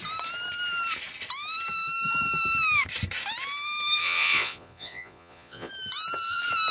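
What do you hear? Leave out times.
Siamese kitten mewing over and over in high-pitched calls. The calls are loud and long through the first two-thirds.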